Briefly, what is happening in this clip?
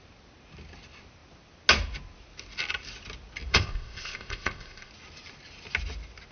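Plastic interior door trim of a Ford F-150 being handled and worked loose by hand: scattered sharp clicks and knocks with plastic rubbing and scraping in between.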